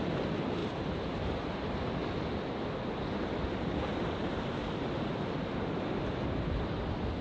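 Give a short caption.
Rough Atlantic Ocean waves breaking and washing among shoreline rocks: a continuous surf that swells a little louder now and then.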